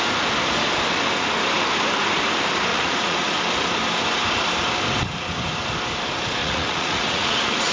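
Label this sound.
traffic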